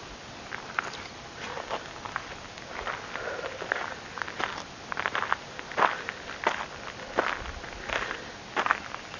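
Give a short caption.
Footsteps on a rocky dirt and gravel trail, a steady walking pace of sharp scuffing steps.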